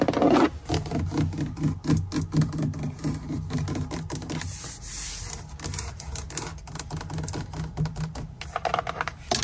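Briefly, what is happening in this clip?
Long fingernails tapping and scratching on a Mercedes-Benz car interior.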